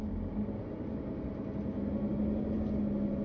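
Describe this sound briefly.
Setra S415 NF low-floor city bus's diesel engine running under way.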